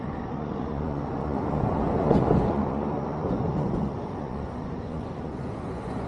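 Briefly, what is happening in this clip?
A bus passing on a road bridge.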